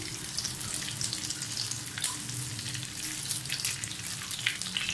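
Beef patties sizzling in oil on a flat non-stick pan, with scattered small crackles and pops.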